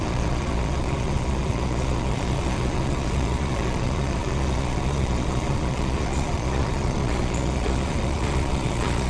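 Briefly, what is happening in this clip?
Diesel passenger train standing at the platform with its engines idling.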